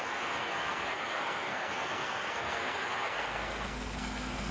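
Heavy rain pouring down steadily. About three seconds in the sound changes to a fuller, deeper rain noise with a steady low hum beneath it.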